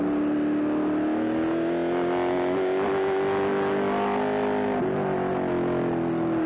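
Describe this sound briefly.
A Pro Stock (super late model) race car's V8 engine at racing speed, heard from inside the cockpit.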